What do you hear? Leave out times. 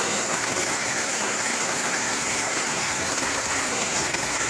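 A heavy hailstorm: hailstones and rain pelting a paved street in a dense, steady, loud hiss and clatter.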